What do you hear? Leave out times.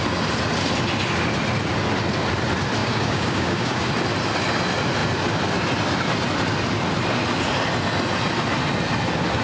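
Double-stack intermodal freight train's container well cars passing close by: a loud, steady noise of steel wheels running on the rails that holds without letting up.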